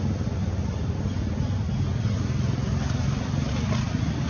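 Steady low rumble with an even hiss of outdoor background noise, with a few sharp clicks near the end.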